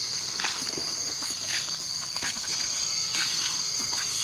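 A steady, high-pitched drone of an insect chorus, with soft irregular footsteps on a dirt path.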